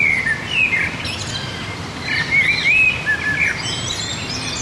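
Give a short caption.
Birds chirping and calling, many short rising and falling chirps overlapping, with a few rapid high trills.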